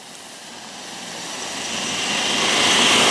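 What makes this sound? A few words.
pickup truck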